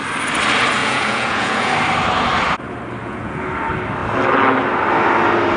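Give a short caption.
Sports cars driving past one after another through a track corner, their engines braking down and accelerating back up so the pitch falls and rises.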